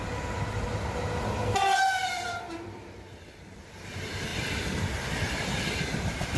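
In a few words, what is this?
train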